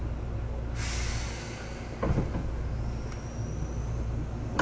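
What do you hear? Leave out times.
Interior of a Seibu 2000-series electric train.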